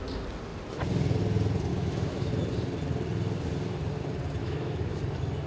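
A motor vehicle's engine running nearby: a steady low rumble that starts suddenly about half a second in, over the background noise of a crowded street.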